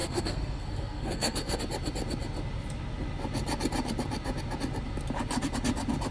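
A large metal coin scraping the coating off a paper scratch-off lottery ticket, in short runs of quick back-and-forth strokes with brief pauses between spots.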